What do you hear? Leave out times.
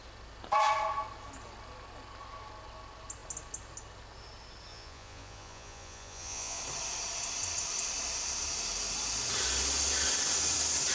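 Corris Railway No 7, a Tattoo-class narrow-gauge steam locomotive, approaching slowly.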